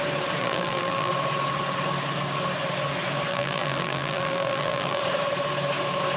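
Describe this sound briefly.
Konfor automatic carpet-washing machine running, its motor and scrubbing brush head giving a loud, steady hum with a few held tones as a rug is washed.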